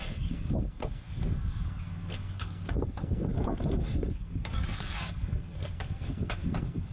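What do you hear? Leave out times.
Steel trowels scraping and tapping mortar and concrete blocks: irregular scrapes and sharp clicks throughout, over a steady low machine hum.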